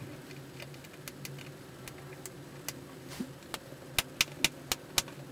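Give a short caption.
Small screwdriver unscrewing the tiny bottom-case screws of a MacBook Pro: irregular sharp metallic clicks and ticks, some in quick clusters, as the bit seats and turns and the screws are handled.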